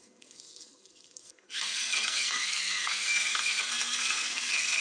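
A few soft shakes of a salt shaker, then about a second and a half in a battery-powered electric pepper mill starts grinding. It gives a steady motor whine with a wavering high tone, running on batteries that are overdue for changing.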